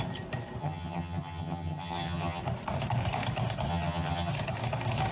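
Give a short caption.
A utensil clicking rapidly against a mixing bowl while beating a batter.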